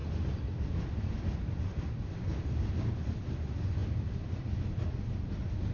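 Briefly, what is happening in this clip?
Freight train cars rolling past in a steady low rumble, with the wheels clicking over the rail joints.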